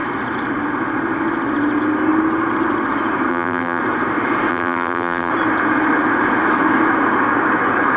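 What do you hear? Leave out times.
Steady road traffic noise from cars and pickup trucks driving through a street intersection.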